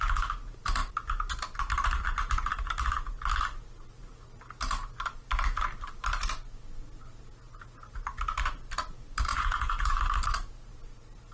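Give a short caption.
Typing on a computer keyboard in several quick runs of keystrokes with short pauses between them, as commands are entered one line at a time.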